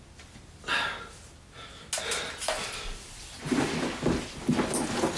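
A man breathing heavily and sighing. Near the end come a cluster of short rustling and handling sounds as he bends to gather up clothes.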